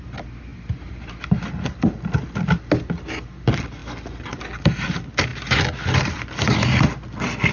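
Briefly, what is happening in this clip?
A blade slitting and scraping along the packing tape of a cardboard box.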